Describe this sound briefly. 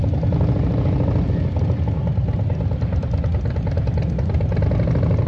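Motorcycle engines running steadily at low revs, loud.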